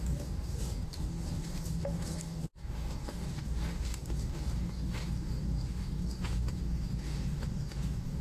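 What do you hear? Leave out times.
Wet squishing and small clicks of hands rubbing a spice paste into a raw whole chicken, over a steady low hum.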